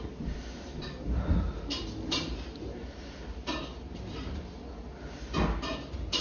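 Metal chopsticks clinking against a noodle bowl as tempura and noodles are moved about in the soup: several separate light clinks.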